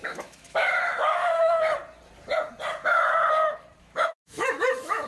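Animal calls: two long, held cries of about a second each, then a short call and several shorter cries that rise and fall in pitch near the end.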